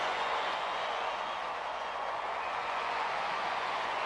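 Large arena crowd cheering and applauding in a steady roar.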